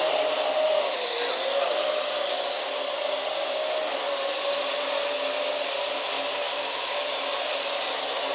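Parrot AR.Drone quadcopter's four electric motors and propellers running steadily as it hovers, a whirring hiss with a whine that wavers slightly in pitch.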